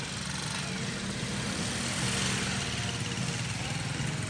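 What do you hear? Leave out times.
Motor vehicle engines running steadily close by in street traffic.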